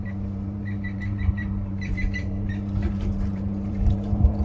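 A bird calling in three quick runs of short, high, whistle-like notes, over a steady low hum. A few faint knocks come in the second half.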